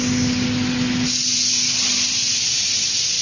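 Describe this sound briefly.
Steady air hiss and machine hum from an automated laser-cutting cell with a robot sorting arm.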